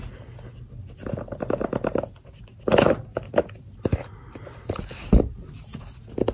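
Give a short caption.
Hands handling a sealed iPhone box and its packaging: scattered knocks and taps of cardboard, with stretches of tearing and rustling.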